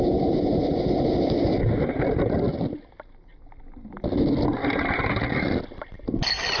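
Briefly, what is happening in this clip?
Cordless drill spinning a steel ice auger, grinding through lake ice.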